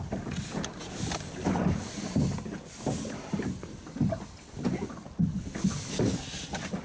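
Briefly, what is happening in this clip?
Small waves slapping irregularly against a boat's hull, a close run of low knocks.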